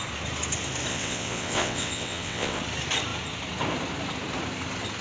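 Heavy trucks' diesel engines running, with a series of irregular clanks and knocks, roughly one every half second to second.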